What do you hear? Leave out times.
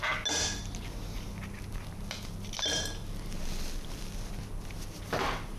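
Ice cubes pushed out of a flexible ice tray drop one at a time into a tall glass, clinking against the glass and the ice already in it. There are a dozen or so separate clinks at irregular intervals.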